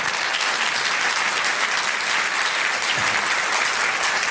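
An audience applauding with steady, dense clapping.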